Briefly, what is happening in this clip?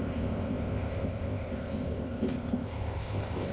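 Diesel engine of an old Allis-Chalmers Fiat crawler dozer running as the machine pushes into brush. Its engine note steps up and drops back several times.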